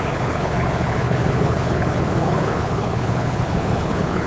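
Diesel locomotive running, a steady low mechanical rumble with no change in pitch.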